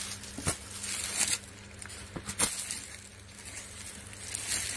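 Plastic packaging rustling and crinkling as a suit piece is pulled out and its fabric shaken open, with a few sharp crackles in the first few seconds, over a low steady electrical hum.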